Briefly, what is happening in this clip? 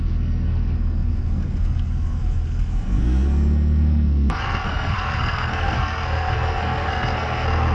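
An old truck driving slowly up a rough mountain road: the engine runs steadily and revs up a few times.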